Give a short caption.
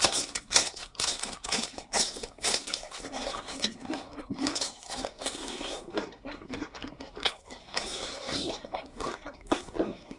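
Close-miked eating sounds from two people eating spicy rice cakes and ramen noodles in sauce: wet chewing, slurping and smacking, with many short sharp clicks and occasional crunches.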